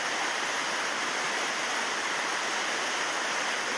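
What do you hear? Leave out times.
Waterfall.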